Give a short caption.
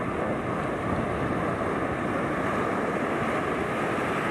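Steady, even rushing noise of beach ambience, with no distinct sound standing out.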